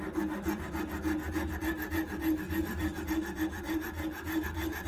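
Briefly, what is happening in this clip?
Coarse wood rasp cutting a beech block: fast, continuous rasping strokes.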